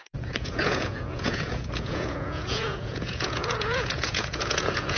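A cat's loud meow breaks off at the very start. Then an orange kitten makes low growling sounds as it clutches a squeeze-tube treat packet, over rustling, crinkling and a string of handling clicks.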